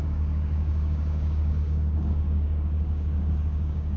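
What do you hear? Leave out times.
Steady low rumble and hum of a moving diesel commuter train, heard from inside the carriage.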